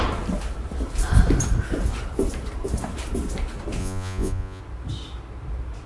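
A sudden burst of noise right at the start, then soft, irregular knocks and rustles in a small room, spaced unevenly over several seconds.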